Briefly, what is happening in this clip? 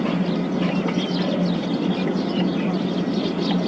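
Outdoor ambience of small birds chirping and twittering all through, over a steady low hum.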